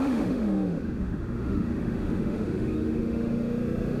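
Two inline-four superbikes, a Yamaha R1 and a Kawasaki Ninja ZX-10R, riding side by side. Their engine note rises and falls through the first second, then holds steady.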